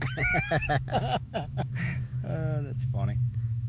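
Men talking and laughing, with a laugh about halfway through, over a steady low hum.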